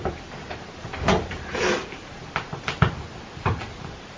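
Light knocks and clicks of things being handled on a kitchen counter, with a short rustle about one and a half seconds in.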